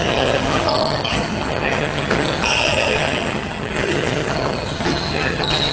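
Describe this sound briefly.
Futsal balls being kicked and trapped on a hardwood gym floor: repeated kicks and thuds echoing in a large hall, with short high shoe squeaks and indistinct players' voices.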